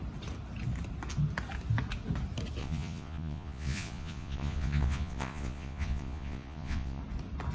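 Irregular footsteps and light knocks on a wooden stage floor, with low bumps of movement close by.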